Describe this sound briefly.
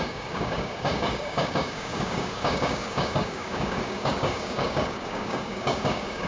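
Electric commuter train passing, its wheels clicking rapidly over rail joints.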